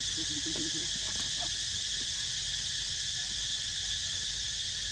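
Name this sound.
insects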